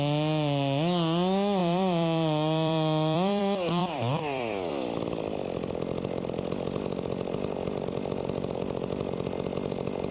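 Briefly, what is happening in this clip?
Gas chainsaw cutting a tree trunk at full throttle, its pitch wavering under load.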